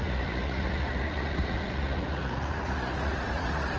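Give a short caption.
Niagara Falls roaring: a steady, low, even rush of falling water.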